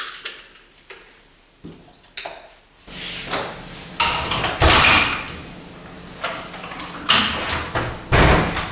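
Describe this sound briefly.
Kitchen housework sounds.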